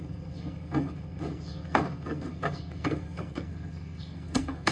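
Irregular light knocks and taps as white plastic frame pieces of a hydroponic rack are handled and pressed together, over a steady low hum.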